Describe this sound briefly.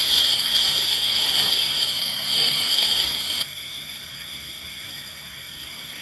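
Helicopter turbine engine running on the ground with its rotor turning: a steady, high-pitched whine.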